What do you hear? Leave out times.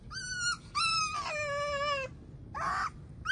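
Boxer puppies whining and yelping in high-pitched cries.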